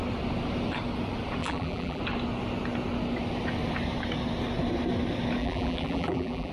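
Steady rush of water from a dam spillway and river, with a steady low hum under it and a few scattered light clicks, the loudest about six seconds in.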